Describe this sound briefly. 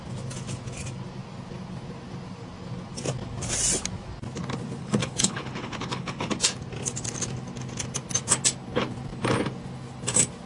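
Metal spacers, nut and cutter heads of a spindle shaper clinking and clicking as they are taken off and fitted onto the spindle by hand.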